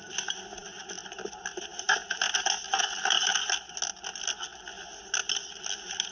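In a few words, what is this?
clicks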